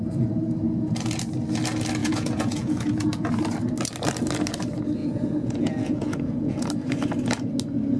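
Crinkling and crackling of a plastic sweet wrapper being handled, from about a second in until near the end. Underneath is the steady low rumble of a Class 390 Pendolino electric train running, heard from inside the carriage.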